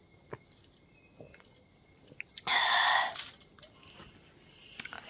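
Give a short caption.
A person drinking cola from a glass mug, with small clicks of the glass and sips.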